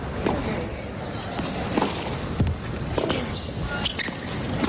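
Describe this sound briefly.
Tennis rally on a hard court.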